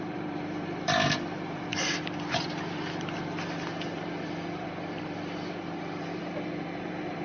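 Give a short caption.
Microwave oven running with a steady hum, broken by sudden crackling bursts of sparking inside it.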